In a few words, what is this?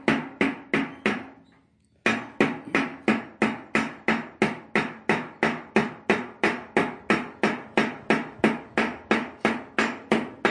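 hammer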